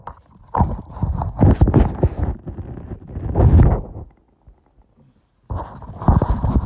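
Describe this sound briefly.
Rustling and knocks of the phone being handled while moving about the van.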